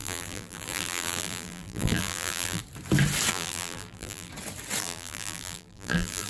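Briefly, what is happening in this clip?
Thin black plastic garbage bag crinkling and rustling as it is spread out and handled, in irregular bursts.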